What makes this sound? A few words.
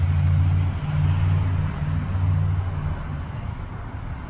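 traffic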